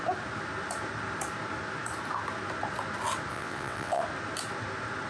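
A spoon scraping thick tartar sauce out of a plastic food-chopper bowl: a handful of light clicks and ticks against the plastic, with soft squishing of the sauce.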